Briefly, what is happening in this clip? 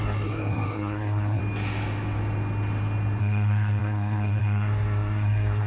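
Induction melting furnace running: a steady high-pitched whine over a low hum.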